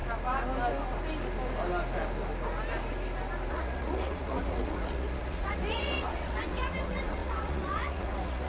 Bergstation Großer Arber, Bayerisch Eisenstein, Deutschland - Ausgang Bergstation Große Arber
Winterstimmung am Großen Arber.